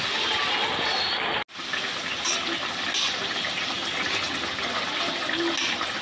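Brinjal curry gravy bubbling at a simmer in a metal wok, with a spatula stirring it and clicking sharply against the pan a few times in the second half. The sound cuts out for an instant just before two seconds in.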